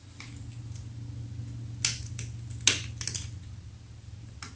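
Several small, sharp metal clicks, starting about two seconds in, as snap-ring pliers and fingers work at the snap ring on top of a Yamaha Raptor 700's clutch release arm, with a faint steady low hum underneath.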